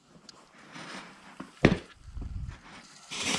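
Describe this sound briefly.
Bubble wrap and plastic packaging crinkling and rustling as wrapped parts are handled in a cardboard box.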